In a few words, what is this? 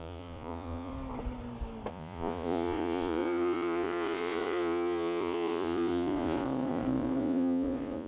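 race car engine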